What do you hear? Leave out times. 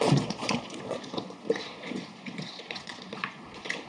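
A papillon eating wet food from a bowl.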